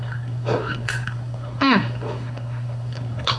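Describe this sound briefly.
Hard mint candy cane being sucked and bitten close to the microphone.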